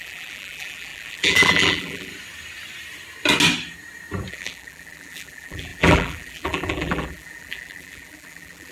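Cookware clatter over a faint steady hiss: a wok of pork ribs being stirred with a wooden spatula and covered with its glass lid, with several sharp knocks and clanks. It ends in a short rattle.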